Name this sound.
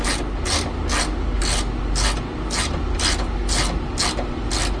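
ratchet wrench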